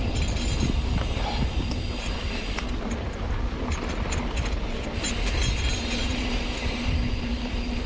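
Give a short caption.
Trek Roscoe 8 hardtail mountain bike riding over a rough dirt trail: a continuous rattle and rumble from the tyres, chain and frame, with a steady low hum and scattered clicks. Wind buffets the action camera's microphone.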